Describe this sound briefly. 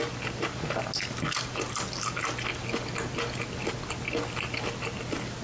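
Chewing and crunching of a spicy Thai mixed salad with raw vegetables, eaten by hand: many small, irregular crunchy clicks.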